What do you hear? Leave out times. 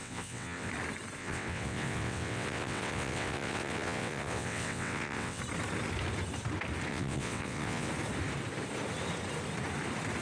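Mountain bike rolling down a dirt flow trail.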